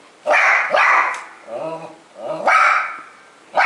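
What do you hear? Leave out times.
Small pug–dachshund mix barking repeatedly at a dog on the television screen.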